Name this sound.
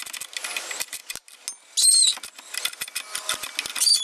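bird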